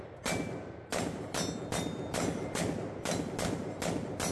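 Budget AR-15 rifle with polymer parts firing steel-case ammunition in rapid semi-automatic shots, about eleven in all at roughly two to three a second, each shot with a short echoing tail.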